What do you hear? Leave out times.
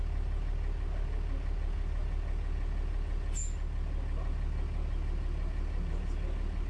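Mercedes-Benz OF-1315 bus's diesel engine idling steadily with a deep low rumble, heard from inside the cab beside the engine housing while the bus stands still.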